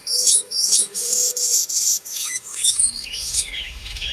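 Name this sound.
songbird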